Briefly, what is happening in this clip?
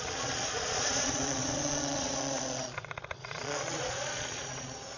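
V-tail quadcopter's electric motors and Gemfan propellers whining in flight, the pitch rising and falling with the throttle.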